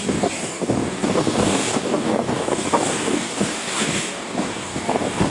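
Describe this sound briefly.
Wind buffeting the microphone on the open deck of a moving boat, in irregular gusts, over the rush of sea water along the hull.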